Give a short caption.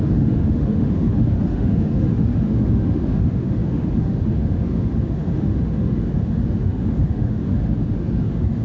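Cabin noise of a Boeing 737-900ER on its landing rollout with spoilers raised.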